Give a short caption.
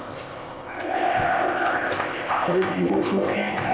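Live gym sound of a basketball game: a ball bouncing on the hardwood court under players' and spectators' voices, echoing in the hall.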